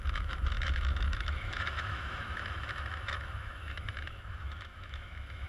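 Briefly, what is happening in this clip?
Airflow buffeting the pilot-mounted camera's microphone in paraglider flight.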